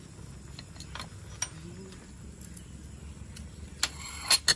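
Utensils clinking against bowls as noodle soup is mixed: a few scattered sharp clinks, the loudest two close together near the end, over a steady low rumble.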